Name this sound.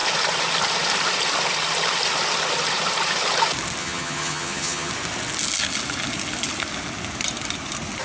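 stream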